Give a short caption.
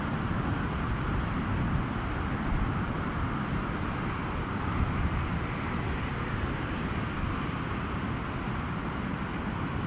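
Floodwater rushing and churning through the open gates of a river barrage.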